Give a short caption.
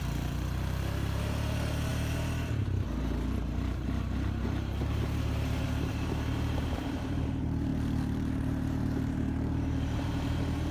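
Snowmobile engine running steadily while under way, heard from aboard.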